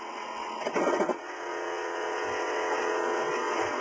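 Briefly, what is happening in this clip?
Quick Mill Monza super-automatic espresso machine working through a brew cycle.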